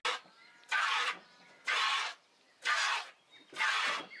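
Milk squirting from a cow's teats into a plastic jug as the cow is milked by hand, about one squirt a second.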